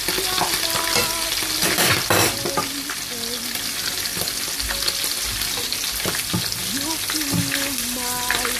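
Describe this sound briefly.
Chicken pieces sizzling in oil in a nonstick frying pan, with a steady hiss, while wooden and metal utensils stir them and knock and scrape against the pan in short clicks.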